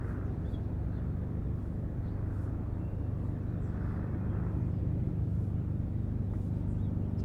Alsace Corré, Réunion - 20140425 1126 1130 comparaison AS350B3 EC130 même trajectoire
Dans les montagnes de l'ÎLE DE LA RÉUNION, le tourisme par hélicoptère provoquant des nuisances sonores, une compagnie a fait des effort et utilise une "machine d'exception", "l'hélicoptère le plus silencieux du monde" dixit EC130B4 qui fait le même son que les EC130 au look un peu différent. Cette machine d'exception suivant justement un vieux bouzin du genre "Écureuil" des années 1990 vous pourrez apprécier ici l'incroyable réduction des nuisances sonores!!!
Sachez aussi que quand on mesure du son en dB, c'est bien souvent des dB(A), en réduisant de la mesure d'un facteur 40 (-16 dB le 100Hz) et d'un facteur 10.000 (-39dB) le 30Hz, vous comprendrez à quel point on est à coté de la plaque concernant une comparaison au sonomètre du bruit d'un hélicoptère, et d'autant plus que l'essentiel de la nuisance sont ces vibrations qui ébranlent tout!
La Réunion, France, 25 April 2014